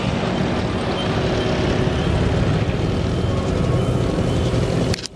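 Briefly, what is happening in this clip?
Engines of vintage cars, tractors and trucks running as they drive slowly past over grass, a steady low hum that changes abruptly a few times as one vehicle gives way to the next.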